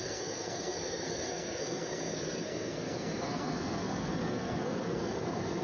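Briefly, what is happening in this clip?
JetCat small gas turbine of a jet-powered RC car spooling up.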